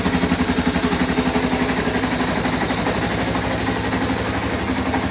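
Yamaha Serow 225's air-cooled single-cylinder four-stroke engine idling with a steady, even pulse after a start-up check, running smoothly.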